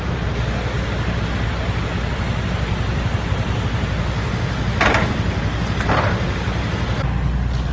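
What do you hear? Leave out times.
Cars driving up the loading ramp onto a car ferry.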